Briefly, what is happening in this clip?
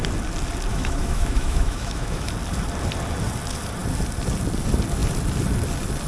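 Wind rumbling over the microphone of a bike-mounted camera while riding in the rain, a steady low noise with a fainter hiss above it and a few faint ticks.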